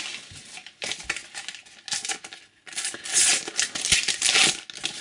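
A Panini FIFA 365 sticker packet being torn open and its wrapper crinkled by hand, in several rustling bursts that are loudest from about three seconds in.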